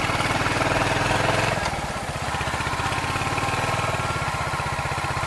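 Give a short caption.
Royal Enfield Hunter 350's single-cylinder engine running steadily at low revs.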